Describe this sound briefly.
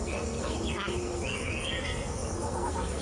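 A brood of ducklings peeping continually in short high chirps, with a few low calls from the adult birds over a steady low rumble.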